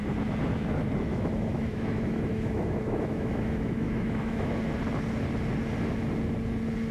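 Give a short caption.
Wind rushing over the microphone of a moving motorcycle, with the bike's engine humming steadily underneath at a constant cruising speed.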